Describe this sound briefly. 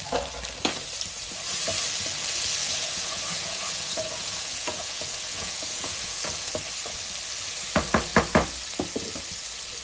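Chopped red onions sizzling in hot oil in a nonstick pan as they are stirred with a wooden spatula.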